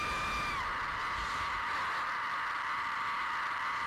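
A woman screaming: one long held scream at a steady high pitch that turns ragged about a second in.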